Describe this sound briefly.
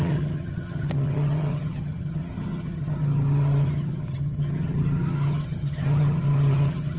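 Side-by-side UTV engine running under load on an off-road trail, its revs rising and falling again and again as the throttle is worked.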